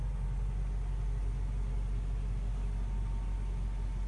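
Truck engine idling, a steady low drone.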